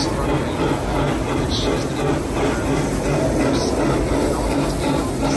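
Steam-style park railroad locomotive and its passenger cars passing close, a steady rumble and hiss with a regular beat about twice a second.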